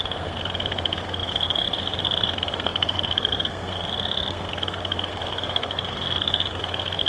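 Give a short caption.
A frog calling.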